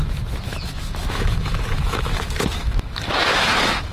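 Jackfruit being handled: bulbs pulled by hand from the stringy, sticky fibres, giving small ticks and tearing rustles, with one louder rustling burst a little after three seconds in.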